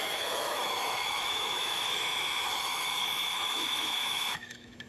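Compressed-air blow gun hissing loudly with a steady whistle as it blasts into a spark plug hole to clear water from a hydrolocked engine's cylinder; the air cuts off sharply about four and a half seconds in.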